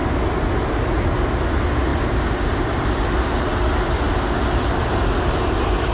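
Steady low rumbling outdoor noise with no distinct event, picked up by a handheld phone while walking.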